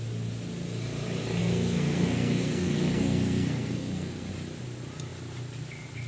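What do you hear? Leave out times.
A passing motor vehicle.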